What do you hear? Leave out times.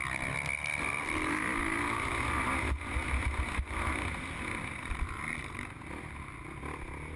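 Motocross bike's engine running hard under race throttle, its pitch rising and falling as the rider accelerates and backs off over jumps and corners, heard close up from a camera mounted on the bike.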